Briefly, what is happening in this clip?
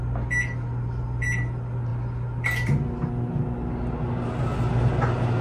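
GE JVM3160DF9WW over-the-range microwave oven.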